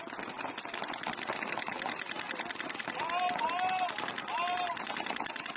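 Paintball markers firing in rapid streams from several players at once, a dense continuous run of pops that grows louder after about a second, with shouts between players around the middle.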